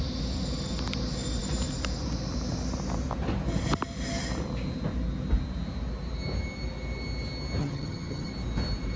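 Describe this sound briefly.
Caltrain passenger train heard from inside a coach, its low running rumble easing as it brakes to a stop.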